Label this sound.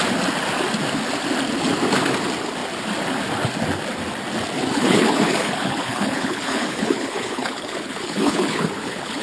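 ocean waves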